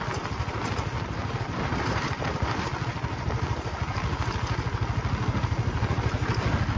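A vehicle's engine running steadily with a low, rapid pulsing, heard from on board while travelling along a road, with a rushing haze of wind and road noise over it.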